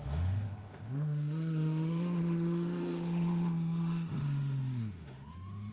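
A race vehicle's engine revs up, holds high revs for about three seconds, then drops off, and revs briefly again near the end.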